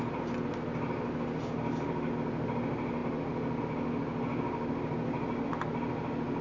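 Steady mechanical hum, with a few faint light clicks of metal parts as a splined gear hub is worked loose inside a motorcycle engine case.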